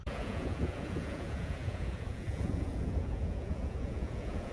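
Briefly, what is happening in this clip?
Surf and wind on the microphone.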